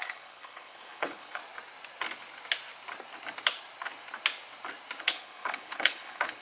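Sharp, irregular clicks and taps, about one a second, from hands working an aftermarket paddle shifter and its plastic linkage into place behind a steering wheel.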